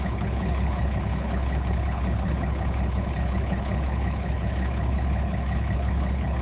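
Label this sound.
truck engine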